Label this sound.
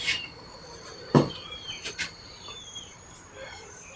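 rooster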